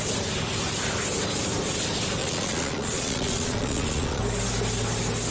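Blackboard duster wiping chalk writing off a chalkboard, in repeated rubbing swishes of about two a second.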